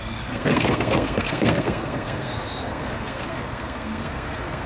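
Two short bird calls about a second in, over a faint steady outdoor background.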